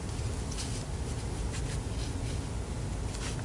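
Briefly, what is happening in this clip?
Origami paper being folded and creased by fingers: faint, scattered crinkles and scratchy ticks.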